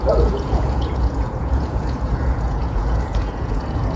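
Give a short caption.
Steady low hum of an indoor enclosure's background noise.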